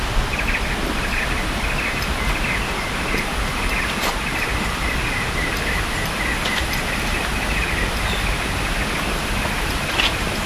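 Outdoor natural ambience: a steady rushing hiss with a low rumble under it, and a high chirping call repeating in quick pulses that later runs on almost continuously. A faint click or two stands out.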